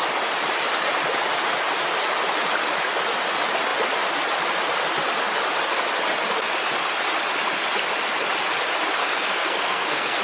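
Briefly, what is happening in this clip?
Steady rushing of flowing water, a stream or small waterfall, running without a break.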